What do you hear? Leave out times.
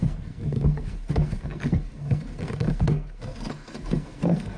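Hands fitting a flexible metal exhaust pipe onto a diesel heater's exhaust outlet inside a plastic case: irregular knocks, clicks and rustling of handling.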